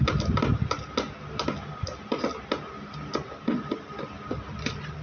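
Irregular small clicks and taps of plastic DIN-rail circuit breakers and a screwdriver being handled on a plywood board: a quick flurry in the first second, then scattered single clicks.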